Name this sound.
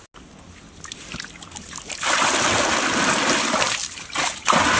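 water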